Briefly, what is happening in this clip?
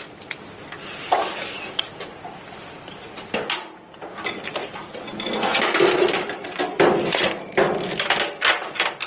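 Hands handling and fitting an inverter board assembly on its sheet-metal mounting plate inside the unit.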